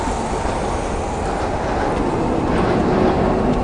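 Steady low rumbling noise of a city street, even throughout with no distinct events.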